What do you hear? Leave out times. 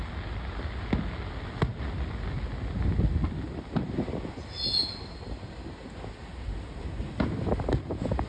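Aerial fireworks shells bursting with sharp bangs over a steady low rumble.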